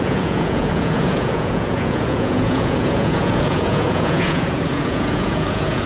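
Several go-kart engines running as karts lap the track, the sound swelling a little a few seconds in as a kart comes closer.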